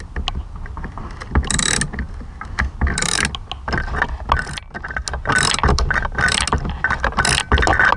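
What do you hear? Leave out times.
Ratchet wrench with a T50 Torx bit clicking in several runs of strokes as it backs out the Torx-head seat belt anchor bolt.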